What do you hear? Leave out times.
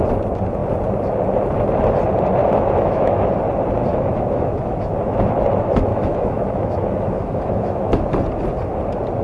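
Steady rush of wind and wet-road tyre noise from a vehicle rolling at about 11 mph, heard through a plastic bag wrapped over the camera, with a few light clicks.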